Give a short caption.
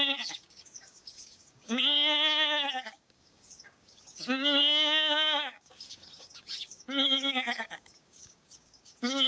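A man imitating a goat with his voice.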